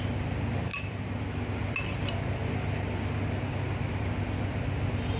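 Metal spoon clinking against a ceramic plate and bowl during a meal of rice and soup. One faint clink, then two sharp ringing clinks about a second apart, over a steady low hum.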